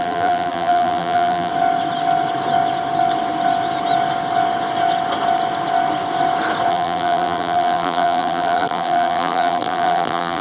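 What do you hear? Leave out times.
Railway level-crossing warning bell ringing.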